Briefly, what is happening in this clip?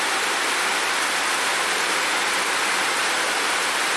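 Steady rain falling and running off a roof edge, a dense even hiss of water.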